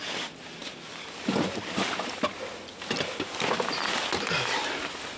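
Climbing gear clicking and scraping against rock in a run of short, sharp clicks, the loudest about three and a half seconds in.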